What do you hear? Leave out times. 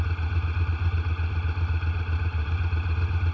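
Vehicle engine running at a steady cruising speed, a strong low hum that does not change, mixed with road noise from the moving vehicle.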